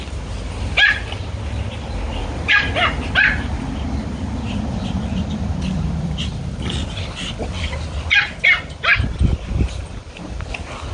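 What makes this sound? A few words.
dog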